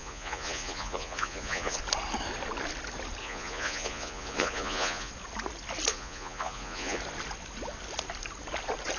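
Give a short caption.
Kayak paddle strokes: the blade dipping into and pulling through calm river water, with many small splashes and drips.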